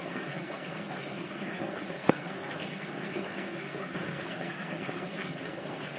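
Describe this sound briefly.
Steady rush of splashing water from an aquarium waterfall, even and unbroken.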